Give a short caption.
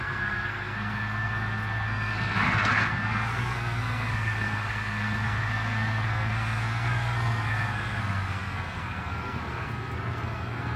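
Diesel locomotive running steadily as it hauls a train, with a high whine that wavers in pitch above the low hum.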